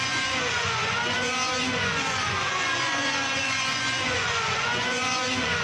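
Electric wood planer running loud, its motor whine sliding slowly down in pitch under load, then climbing quickly back up, twice.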